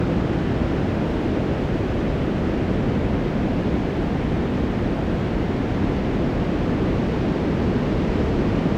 Soundscapes > Nature
Manzanita, 03/2025, waves from atop the dunes, beach ambiance
Waves from higher up, some beach goer ambiance, dog barking at me at 1:05
waves, passerby, dog, manzanita, wind, beach, oregon, water, field-recording, barking, ocean